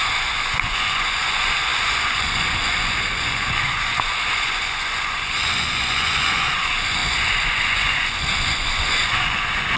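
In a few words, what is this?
kitesurfing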